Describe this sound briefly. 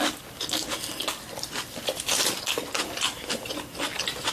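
Close-up chewing and biting of sushi: irregular crisp crunching as the nori seaweed of a tobiko cone hand roll is bitten and chewed.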